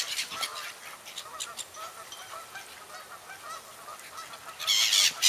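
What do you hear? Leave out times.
A flock of black-headed gulls on the water calling, with repeated bursts of wing-flapping and splashing as birds take off and land among them.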